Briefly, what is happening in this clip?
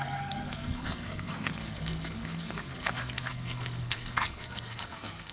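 An American Staffordshire terrier and a pitbull puppy play-fighting.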